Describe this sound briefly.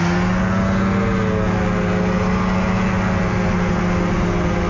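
Rotax 503 two-stroke twin engine and propeller of a powered parachute throttling up.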